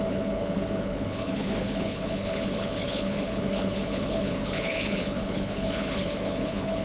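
Quick repeated strokes of a drawing or painting tool scratching across paper on an easel, starting about a second in and stopping near the end, as colour is scrubbed into the picture. A steady low hum sits underneath.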